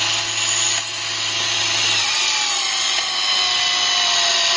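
Small electric gear motor whining steadily as it turns a six-position Geneva cam, indexing the Geneva wheel step by step. One tone in the whine sinks slowly over the last few seconds.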